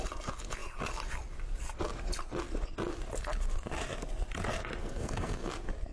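Biting and chewing a frozen matcha ice block: an irregular run of sharp, loud ice crunches and cracks as it breaks between the teeth.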